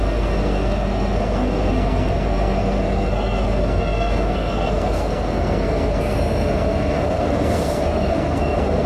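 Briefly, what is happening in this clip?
Freight train passing close by, hauled by Norfolk Southern diesel locomotives: a steady, loud engine rumble with rolling wheel noise throughout.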